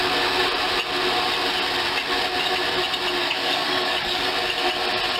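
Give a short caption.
Water pouring steadily from a stainless-steel vessel into a stainless tank of water, with a steady mechanical hum of several tones underneath.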